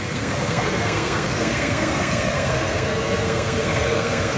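Chicken pieces deep-frying in a large wok of oil, sizzling in a steady hiss.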